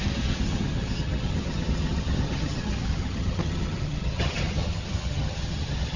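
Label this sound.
garbage truck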